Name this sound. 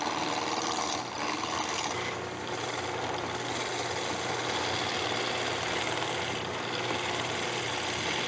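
wood lathe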